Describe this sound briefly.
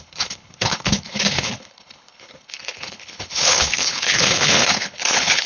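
Protective plastic film being peeled off the tempered glass side panel of a PC case.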